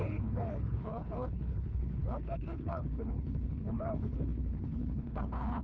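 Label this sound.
ATV engine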